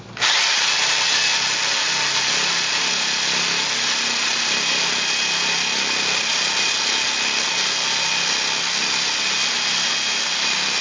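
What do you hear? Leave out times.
Rotary hammer drill boring a masonry bit into a hollow concrete block.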